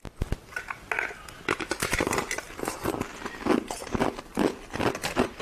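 Hard, clear ice figures cracking and clinking as they are handled, a quick, irregular run of sharp cracks and crunches.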